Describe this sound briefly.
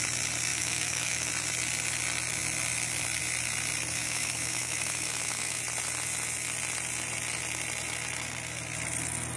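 TIG welding arc on aluminum sheet, a steady hiss over a low hum, run at high power along a seam already fused without filler.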